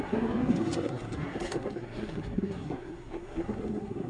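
Small boat at sea: water washing against the hull and wind buffeting the microphone, with a few light clicks.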